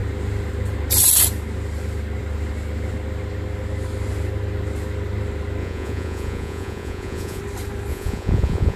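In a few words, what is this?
servo motor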